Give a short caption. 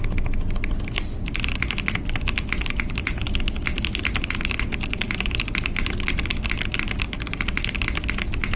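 Steady, continuous typing on an ai03 Vega mechanical keyboard: Gateron 8008 Ink linear switches lubed with Krytox 205g0, ePBT keycaps, in a POM plate with PCB and case foam. It is a rapid, even stream of keystrokes.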